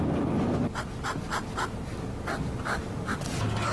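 Fountain pen nib scratching across lined paper in short, separate strokes as lines are drawn, starting about a second in after a faint steady hiss.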